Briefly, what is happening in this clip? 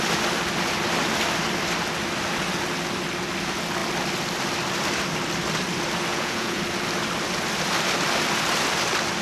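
Inboard diesel engines of big sportfishing boats running at speed through an inlet, over the rush of wake, spray and surf.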